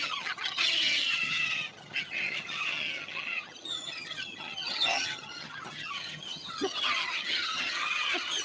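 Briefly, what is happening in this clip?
A flock of gulls calling continuously, many shrill cries overlapping at once.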